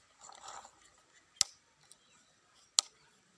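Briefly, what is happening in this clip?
Plastic toy trucks handled on dry dirt.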